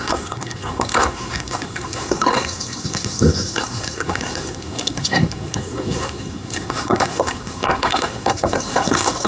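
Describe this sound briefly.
Rottweiler gnawing a giant scapula bone.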